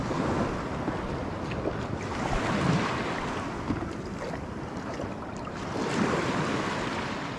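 Small waves washing up onto a sandy beach, the surf swelling about two and a half seconds in and again near the middle, with wind on the microphone.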